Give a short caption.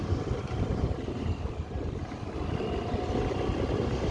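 Suzuki Avenis 125 scooter's single-cylinder engine running at low speed while riding over a rough dirt track.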